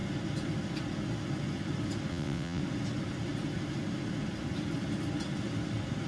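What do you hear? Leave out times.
A steady low hum, with a few faint clinks of utensils against bowls and the pot scattered through it.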